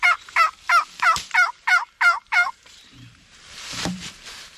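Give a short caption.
Wild turkey yelps.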